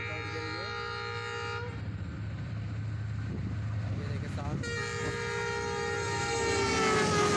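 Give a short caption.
A passenger train's locomotive horn sounds two long blasts.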